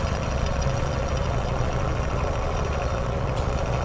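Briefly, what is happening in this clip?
Kohler 17 hp diesel engine of a Woodmizer LT15 band sawmill running steadily.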